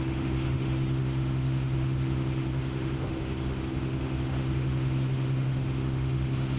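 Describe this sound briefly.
Ferry boat's engine running steadily under way, a constant low hum with a steady rush of noise over it, heard from on board.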